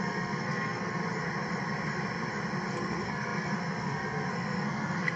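A train running, a steady hum and hiss that does not change.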